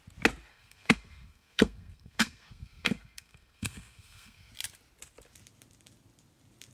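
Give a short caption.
Firewood being split by batoning.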